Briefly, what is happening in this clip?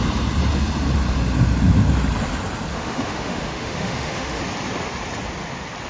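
A vehicle driving through flood water at a ford.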